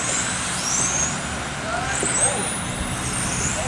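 Several electric RC touring cars on 17.5-turn brushless motors whining high as they race, the pitch rising and falling as each car accelerates and brakes, over a steady low hum.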